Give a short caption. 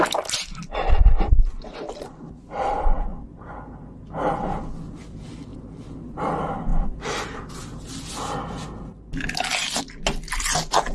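Close-miked eating sounds: loud wet slurps of spicy buldak fire noodles and chewing, in quick irregular bursts one after another.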